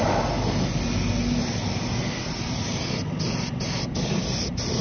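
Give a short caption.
Compressed-air paint spray gun with a top-mounted gravity-feed cup spraying paint: a steady hiss broken by many brief pauses as the trigger is let off for a moment.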